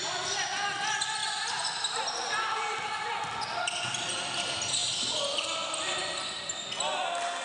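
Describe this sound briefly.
Live game sound from an indoor basketball court: players calling out to each other, a basketball bouncing on the hardwood floor, and sneakers squeaking, all echoing in a large gym.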